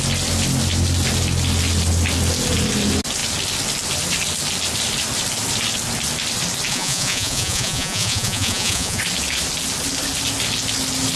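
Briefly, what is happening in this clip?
Steady rain falling on ceramic floor tiles: a dense, even hiss of drops with fine individual ticks.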